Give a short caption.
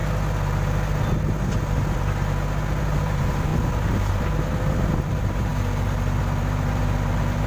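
Case Super K backhoe loader's diesel engine running steadily, heard close from the operator's seat, with a fainter whine that dips in pitch now and then as the backhoe arm is worked.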